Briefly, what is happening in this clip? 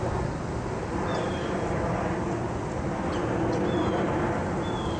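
Outdoor ambience.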